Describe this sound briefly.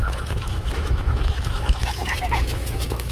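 A dog panting steadily on a walk, with light, irregular crunching of footsteps on a gravel road.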